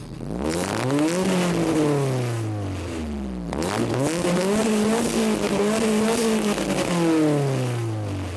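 A Honda B20 four-cylinder in a Civic coupe revving through a 2.25" DC header, a test pipe with no catalytic converter, and a Yonaka exhaust, heard at the tailpipe. It makes one quick rev that rises and falls, then a second rev held higher for a few seconds before it drops back toward idle near the end.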